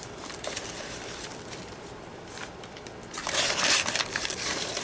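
Paper cement bag rustling and crinkling as a hand scoops dry Portland limestone cement out of it, with the loudest rustle about three and a half seconds in.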